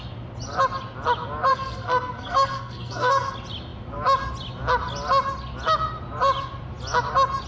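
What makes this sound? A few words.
goose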